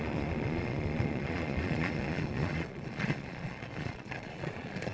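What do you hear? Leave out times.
Inline skate wheels rolling along an asphalt road.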